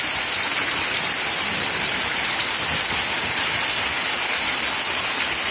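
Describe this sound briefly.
Heavy rain pouring steadily, an even dense hiss with no breaks.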